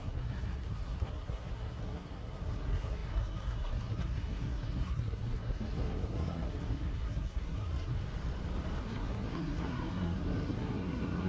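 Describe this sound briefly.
Strong wind buffeting the microphone of a camera on a road bike riding into a headwind, a dense low rumble.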